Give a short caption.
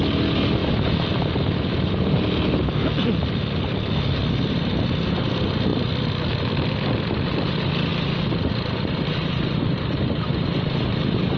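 Motorcycle engine running at road speed under heavy wind noise on the microphone.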